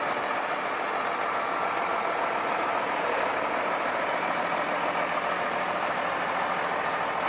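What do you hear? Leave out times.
Case 504 8.3-litre six-cylinder turbo diesel of a 1972 Case 1370 tractor running steadily, the tractor standing still.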